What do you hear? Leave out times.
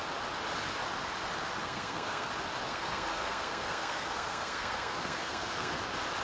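Wind rushing over the onboard camera of a Bixler 3 electric RC glider in flight, a steady loud noise.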